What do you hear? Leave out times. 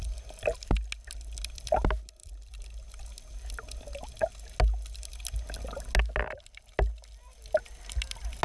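Sea water sloshing and gurgling around a waterproof action camera at the surface.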